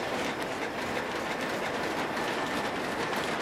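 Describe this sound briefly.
Belt-and-pulley drive machinery under a steam-powered sawmill running: large flywheel, pulleys and long drive belts turning. The result is a continuous dense clatter of rapid ticks with a thin steady whine.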